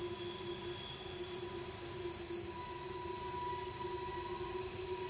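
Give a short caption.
Freight train rolling through a tight curve, its wheels squealing against the rails in several steady high tones over the low rumble of the passing cars.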